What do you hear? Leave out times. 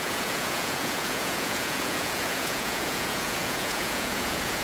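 Water spilling over a low concrete weir in a shallow stream: a steady, even rush of falling water.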